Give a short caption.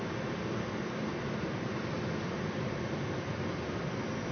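Steady high-pitched insect chorus, a constant unbroken trill, over a low even background rumble.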